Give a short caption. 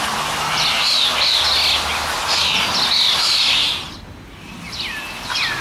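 Parrots calling in the trees: many short, shrill calls in quick succession.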